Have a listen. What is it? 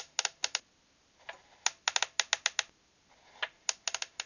MECHLock clicky noise combination lock
Clicky noise from a combination lock. Recorded with ZOOM H6, XYH-6.
click-sound, clicky, combination-lock, field-recording, lock, safe